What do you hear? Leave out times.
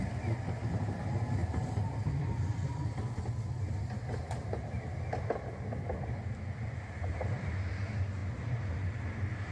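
Street tram running close by on in-street track: a strong low rumble of wheels on rail.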